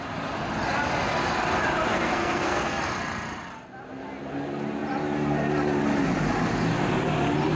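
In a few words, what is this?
motorcycle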